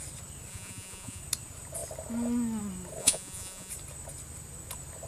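A woman's closed-mouth "mmm" of enjoyment while eating grilled chicken: one short hum, falling in pitch, about halfway through. A few sharp clicks, the loudest just after the hum, and a steady high whine underneath.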